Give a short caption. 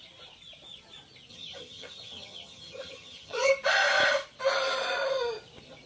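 Dong Tao rooster crowing.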